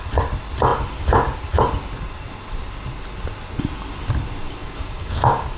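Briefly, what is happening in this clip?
Kitchen knife chopping through pineapple onto a wooden cutting board.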